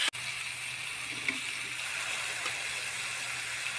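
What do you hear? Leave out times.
Ash gourd slices sizzling in hot oil on a flat tawa griddle.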